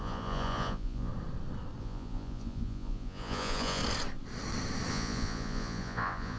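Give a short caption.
A man breathing close to a microphone.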